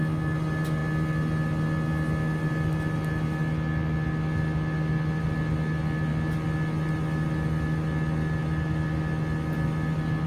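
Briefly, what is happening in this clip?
Airbus A320's jet engines heard from inside the cabin during the climb: a steady drone of several even hum tones over a rushing noise, with no change in pitch or loudness.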